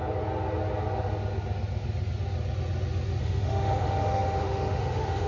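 A CTrail diesel passenger locomotive approaching, sounding its air horn: one blast fades out about one and a half seconds in and another starts about three and a half seconds in, over the low, steady rumble of the train, which grows louder as it comes.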